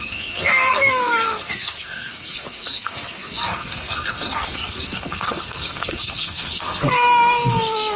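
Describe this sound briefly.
Domestic animal calls.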